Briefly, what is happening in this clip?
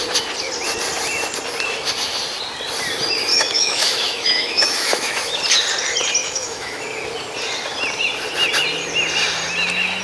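Woodland birdsong: several birds singing and calling at once in short overlapping chirps and trills, with a few soft clicks.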